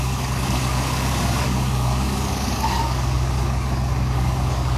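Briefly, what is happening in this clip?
Diesel engines of a farm tractor and a backhoe loader running steadily with a low, even hum.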